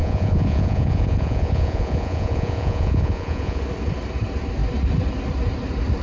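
Low engine rumble with a faint steady hum that fades out about halfway through.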